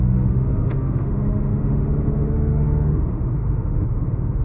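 A diesel car's engine and tyre-road noise heard from inside the cabin while driving at steady speed, a low hum whose engine note drifts slightly in pitch. A brief click about a second in.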